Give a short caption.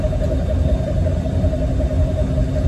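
Boat motor running steadily: a low rumble with a constant hum over it.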